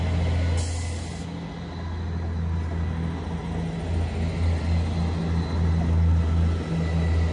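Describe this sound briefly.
Northern Class 158 diesel multiple unit running along the platform.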